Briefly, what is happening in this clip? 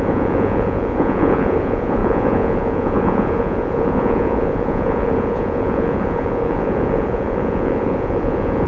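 A Canadian National freight train heard passing at a distance, as echoes.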